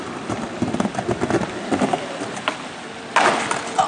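Skateboard wheels rolling and clattering down a ramp, then about three and a half seconds in a loud crash as the skater bails: the board slams and clatters on the ground and he lands in wood chips.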